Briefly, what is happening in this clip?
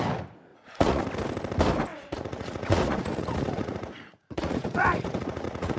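Automatic gunfire.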